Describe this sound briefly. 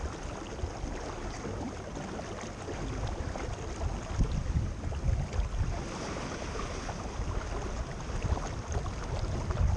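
Wind buffeting the microphone in irregular gusts over the steady rush of water along a moving boat's hull.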